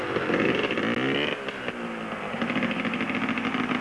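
Yamaha PW50's small single-cylinder two-stroke engine running while the bike lies on its side stuck in a mud puddle. The pitch rises briefly about a second in, then holds steady.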